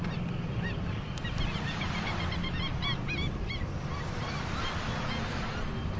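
Outdoor ambience: a steady low rushing noise, with a run of short, high chirps in the middle.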